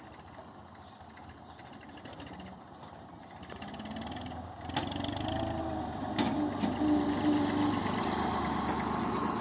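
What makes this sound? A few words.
tractor engine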